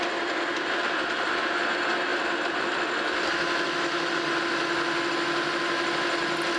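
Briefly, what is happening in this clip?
Monarch Model K metal lathe running under power while a carbide-insert tool turns down the diameter of a metal bar: a steady machine hum and the noise of the cut, with a humming tone that fades in and out a few times.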